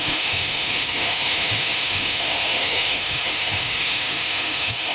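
Chopped vegetables sizzling in hot ghee in a steel kadai as they are stirred: a loud, steady hiss.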